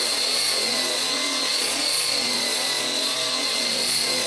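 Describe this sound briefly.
Corded Eastwood Contour SCT surface-conditioning tool running under load, its abrasive wheel stripping paint off a car trunk lid. A steady motor whine whose pitch wavers slightly as the wheel is pressed and swept across the panel.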